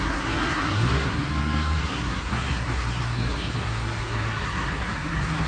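Light rain falling as a steady, even hiss, with a low steady hum underneath and a few faint bird chirps.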